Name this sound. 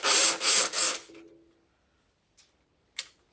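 handling noise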